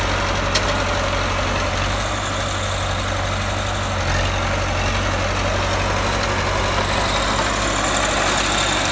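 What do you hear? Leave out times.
Heavy diesel engines of earthmoving machinery running.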